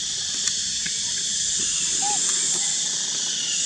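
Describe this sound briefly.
Steady high-pitched drone of forest insects.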